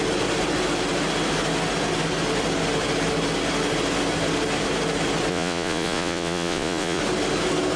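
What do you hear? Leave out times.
Strapping extrusion line running: a steady, unchanging machine hum and whir from the roller stands and their drive motors.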